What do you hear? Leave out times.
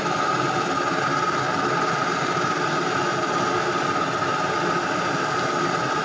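Steady, even rushing noise of a large gas burner running at full flame under a wide wok of rendang simmering in coconut milk.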